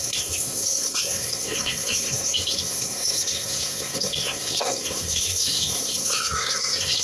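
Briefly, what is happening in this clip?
Stuffed okra frying in hot oil with mustard seeds.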